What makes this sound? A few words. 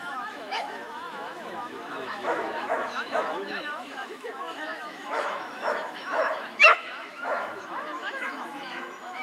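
dog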